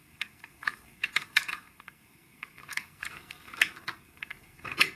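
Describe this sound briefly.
Small plastic toy vehicles being handled and set down on a tabletop: scattered sharp plastic clicks and taps.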